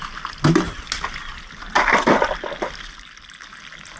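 Water being scooped off a flooded tent floor with a plastic dustpan and splashed out, in two short bursts about half a second and two seconds in.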